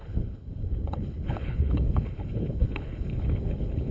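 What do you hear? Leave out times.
Mountain bike riding down a dirt trail, heard from a helmet-mounted camera: wind rumble on the microphone with the tyres rolling over dirt and grass, and scattered sharp clicks and rattles.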